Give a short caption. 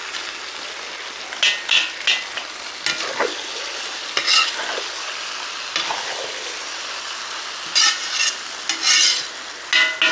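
Beef tripe frying in oil in a kazan, sizzling steadily while it is stirred.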